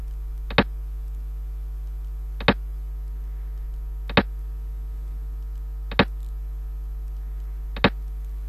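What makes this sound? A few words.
click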